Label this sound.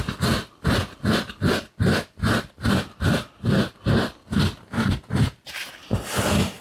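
rubbing tissue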